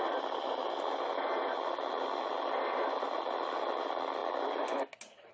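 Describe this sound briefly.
Static hissing from an American Red Cross weather radio's speaker.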